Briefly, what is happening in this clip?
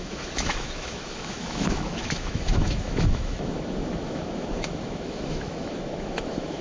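Footsteps and trekking-pole taps on a dirt and gravel trail, with wind buffeting the microphone.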